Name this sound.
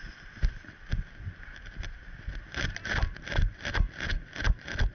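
footsteps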